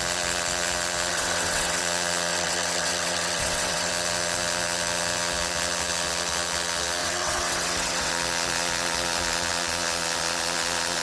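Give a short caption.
Tool n Tool GTC-HD18V cordless hammer drill boring steadily into a concrete paving block in first gear, its motor straining under load.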